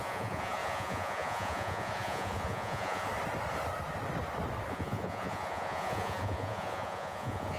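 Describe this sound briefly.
A Freightliner container train passes close at speed.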